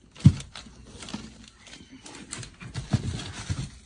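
A few dull thumps and knocks, the sharpest about half a second in and two more near the end, with faint rustling: handling noise as a child moves about inside a parked car's cabin with plastic-covered seats.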